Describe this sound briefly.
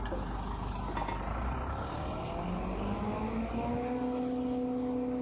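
40 m³/h concrete mixer pump running: its motor and mixing drum keep up a steady mechanical noise.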